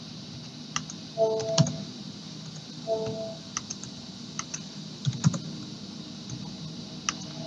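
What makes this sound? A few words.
computer keyboard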